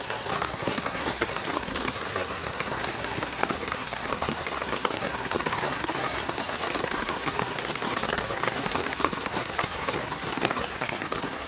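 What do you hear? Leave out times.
Steady rain falling on wet paving and puddles, an even, dense patter of drops.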